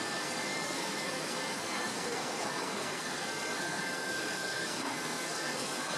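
Conveyor and packaging machinery of a food production line running: a loud, steady whirring noise with a couple of faint high whines held over it.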